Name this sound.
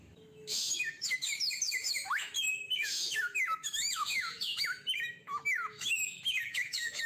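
songbird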